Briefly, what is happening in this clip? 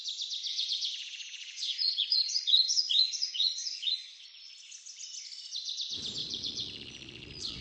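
Songbirds singing: quick series of short, high, downward-sweeping chirps and trills, several in rapid runs.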